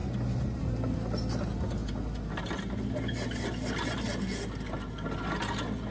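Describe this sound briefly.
Excavator diesel engine running steadily while a blade on its tiltrotator is dragged through soil and roots, scraping and rasping with scattered short cracks.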